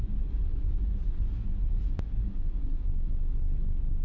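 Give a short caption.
Storm wind buffeting the microphone aboard a cargo ship in heavy seas, a loud, steady low rumble with an uneven flutter.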